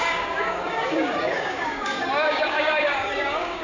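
Speech with background chatter from many people in a large hall; no other distinct sound stands out.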